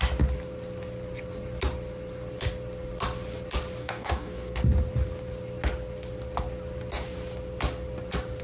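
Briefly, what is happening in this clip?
Blue floam slime crackling and crunching as fingers squeeze its foam beads.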